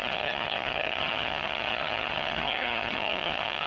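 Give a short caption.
Small river's water rushing steadily over and around a log jam of fallen trees.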